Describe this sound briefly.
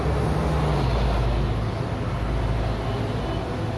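City bus passing close in street traffic, its engine rumbling low.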